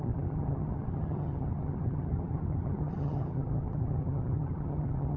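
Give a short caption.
Steady low road and tyre rumble of a Porsche Taycan Turbo S driving on a wet road, with no engine note.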